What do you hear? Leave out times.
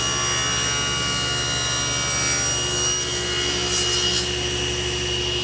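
Table saw running, ripping a board that is fed with a push stick past the splitter of a plywood throat plate.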